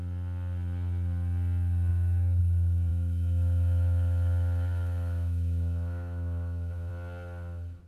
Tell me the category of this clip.
Sound effects > Objects / House appliances